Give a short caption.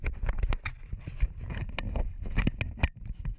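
Close-up handling noise from a GoPro held in the hand: fingers rubbing, scraping and tapping on the camera, making many sharp clicks and knocks over a low rumble.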